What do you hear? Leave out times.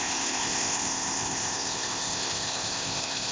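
FMWorld tracked rice combine harvester running under load as it cuts through the paddy, a steady engine drone with broad machinery clatter. It grows louder as the machine comes close.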